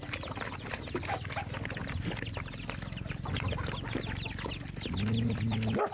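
Several dogs lapping and slurping wet food from a basin, a dense run of short wet clicks. Near the end comes a brief low call, then a loud sharp cry.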